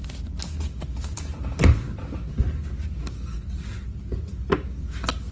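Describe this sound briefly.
Baseball trading cards and a clear plastic card sleeve being handled: faint rustles and light clicks as cards are slid and flicked through in the hand.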